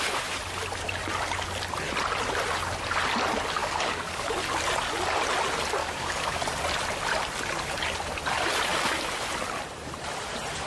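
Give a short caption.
Water splashing and sloshing as a brown bear bathes in a shallow river. There are a few bursts of louder splashing over a steady wash of moving water.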